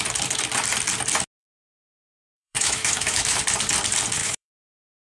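Fast, frantic typing on a computer keyboard, a dense rattle of key clicks in three bursts split by two dead-silent gaps of about a second each.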